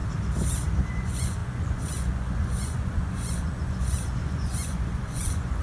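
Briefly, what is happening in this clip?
Steady low wind rumble on the microphone.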